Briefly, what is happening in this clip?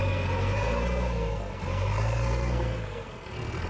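JCB 3DX backhoe loader's four-cylinder diesel engine working under load, its revs rising and falling several times as the front loader bucket scrapes and pushes soil and lifts.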